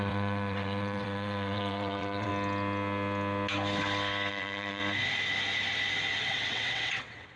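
LG front-loading washing machine starting a wash: a steady electrical hum comes on at once and stops about four and a half seconds in. About three and a half seconds in there is a click, then water hisses into the detergent drawer and cuts off suddenly near the end.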